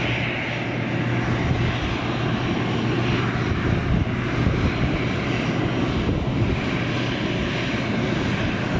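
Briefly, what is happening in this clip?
Boeing 737-800 jet engines running at low taxi power as the airliner rolls slowly along the runway.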